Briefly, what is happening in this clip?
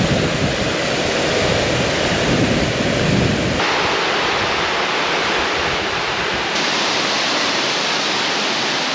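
River water rushing in a steady noise.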